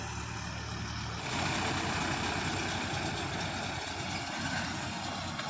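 Farm tractor engine running steadily as it pulls a round baler through straw. About a second and a half in the sound changes abruptly, becoming noisier and hissier.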